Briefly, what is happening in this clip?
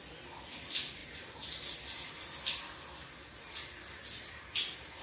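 Hands squeezing and working long, wet hair.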